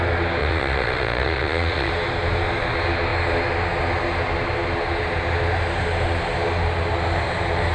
A lot of people are waiting to watch planes take off and land, Aircraft flying through, Traffic Sound
Binaural recordings, ( Proposal to turn up the volume )
Zoom H4n+ Soundman OKM II
Taipei City, Taiwan, 15 February 2014, ~16:00